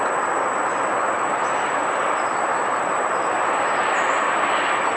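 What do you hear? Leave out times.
Steady hum of distant road traffic that swells gently now and then, with a few faint bird chirps.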